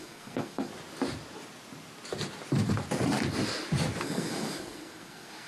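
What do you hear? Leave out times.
American Bulldog puppy chewing and crunching a broccoli stem: a few sharp clicks.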